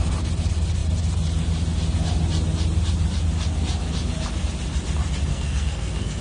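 A dark polishing pad rubbed up and down the metal bell of a steam whistle, a repeated soft scraping, over a steady low hum.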